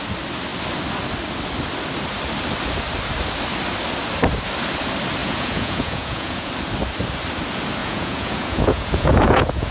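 Heavy storm-driven surf breaking and washing up the beach, with strong wind buffeting the microphone in rumbling gusts. A short pop comes about four seconds in, and the hardest gust hits about nine seconds in.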